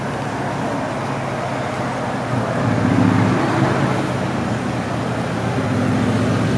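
Road traffic on the road beside the platform: a steady wash of car tyre and engine noise, swelling slightly about two and a half seconds in.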